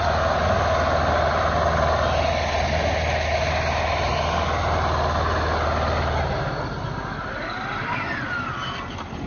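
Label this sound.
vehicle engine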